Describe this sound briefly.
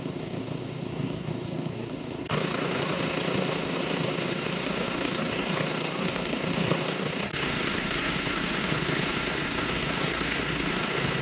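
Motorised water pump running steadily with a dense mechanical hum. It jumps abruptly in level and tone a few times.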